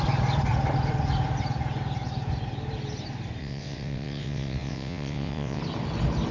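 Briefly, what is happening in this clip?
Road vehicles passing by one after another.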